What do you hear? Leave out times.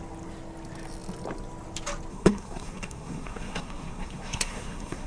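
A boat motor hums steadily at low speed, with scattered clicks and knocks from handling on deck.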